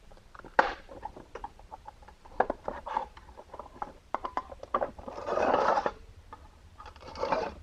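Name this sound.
air grinder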